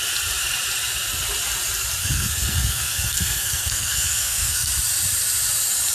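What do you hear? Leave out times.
A 3D-printed vortex nozzle on a garden hose spraying a swirling cone of water that splashes down onto a wooden bench and grass: a steady hiss of spray and splashing, with a few low rumbles.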